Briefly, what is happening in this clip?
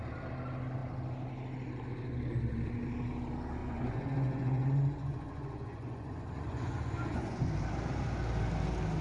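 Diesel garbage truck engines running steadily.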